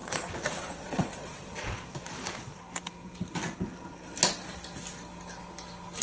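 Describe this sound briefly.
Kittens playing on a wooden floor.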